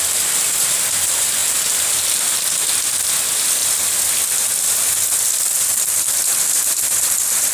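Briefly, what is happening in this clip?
Torrential rain falling.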